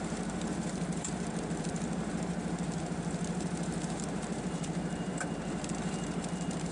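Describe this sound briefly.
Vehicle engine idling steadily, heard from inside the cab.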